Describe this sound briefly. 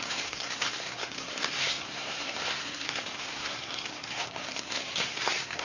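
Clear plastic packaging crinkling and crackling as small plastic bags of diamond-painting drills are pushed back into a plastic sleeve by hand.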